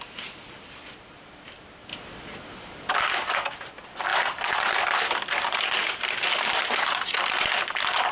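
Freezer paper crinkling and rustling as it is unfolded and peeled back from a loaf of set soap, loud and crackly from about three seconds in. Before that, faint rustling of plastic wrap being lifted off.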